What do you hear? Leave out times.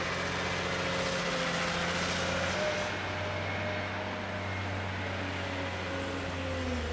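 Cat 385C LME excavator's diesel engine (a Cat C18) running steadily, a continuous drone with a high whine that wavers slightly in pitch.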